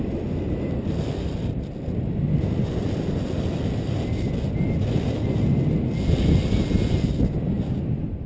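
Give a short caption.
Wind buffeting the microphone of a paraglider harness-mounted camera in flight.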